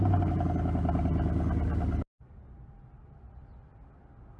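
2010 Mercedes-Benz C63 AMG's 6.2-litre V8 running at a high, steady cold-start idle just after firing up. It cuts off abruptly about two seconds in, leaving only faint background noise.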